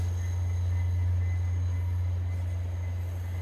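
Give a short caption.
VIA Rail F40PH-3D diesel locomotive drawing a passenger train in along a station platform: a steady low engine drone, with the rumble of wheels and cars swelling as it passes.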